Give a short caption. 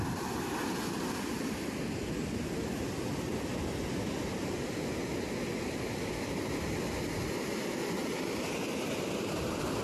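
Ocean surf breaking and washing up a sandy beach.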